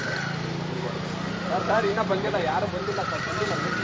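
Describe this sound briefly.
People's voices over a steady low hum of a running engine.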